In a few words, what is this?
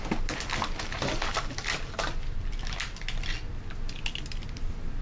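beading wire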